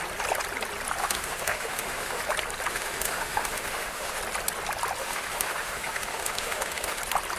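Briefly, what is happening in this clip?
Steady running water like a trickling stream, an even rushing hiss with scattered faint ticks and no changes. It is the background track of a subliminal recording, laid over layered affirmations that cannot be heard.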